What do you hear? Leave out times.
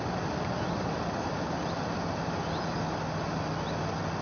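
Steady outdoor background noise: an even hiss with a low steady hum, and faint short high chirps scattered through.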